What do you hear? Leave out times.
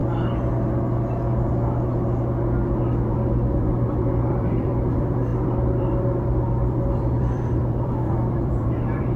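Steady low mechanical hum with a fainter higher tone above it, unchanging throughout.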